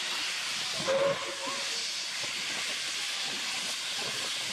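Steam locomotive hauling a passenger train, with a steady hiss of steam blowing from its open cylinder drain cocks. A short, louder tone cuts in about a second in.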